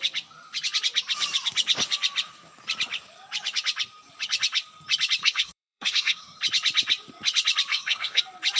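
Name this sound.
myna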